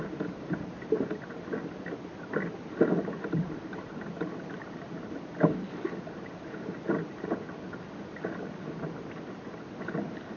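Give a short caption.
Water rushing along and slapping against the hull of a small sailing dinghy under way through choppy water, with frequent irregular splashes.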